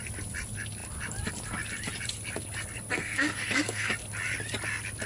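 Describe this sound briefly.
A white domestic duck hen and her duckling calling: a steady string of short, repeated calls, with a few louder ones here and there.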